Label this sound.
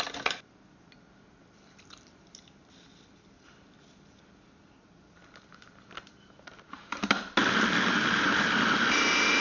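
food processor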